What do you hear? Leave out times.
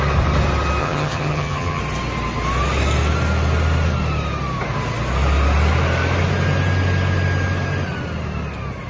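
Fiat F110 4x4 tractor's diesel engine running as the tractor is driven, the engine note swelling and easing several times with the throttle.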